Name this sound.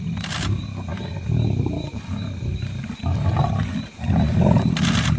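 lion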